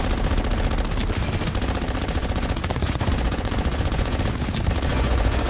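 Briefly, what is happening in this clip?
Automatic rifle fire.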